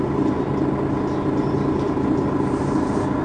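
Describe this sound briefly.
Mercedes-Benz Citaro facelift city bus's diesel engine idling steadily while the bus stands still, with a steady high whine held over the idle.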